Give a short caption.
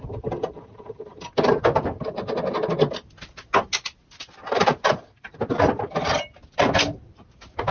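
Scattered clicks, taps and knocks of a screwdriver and hands adjusting the blade guides of a bandsaw.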